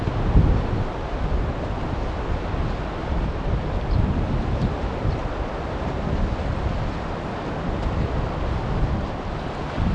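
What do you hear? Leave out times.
Wind buffeting the microphone over the steady wash of sea waves on a rocky shore.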